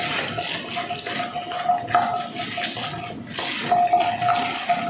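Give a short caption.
A wooden spatula stirs and scrapes a tempering of mustard seeds, cumin, peppercorns and dals frying in hot oil in a nonstick pan. The oil sizzles steadily, with many small clicks from the spatula and the spluttering seeds.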